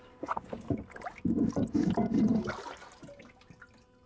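Liquid sloshing and splashing in a plastic tub of oxalic acid solution as a 40-pound dumbbell is lifted out of the bath, dripping; the splashing comes mostly in the first three seconds and dies away near the end.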